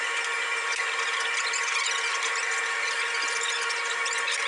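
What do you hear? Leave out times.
A steady high-pitched whine from kitchen equipment, made of several unchanging tones, with scattered small clicks and taps of work at the counter.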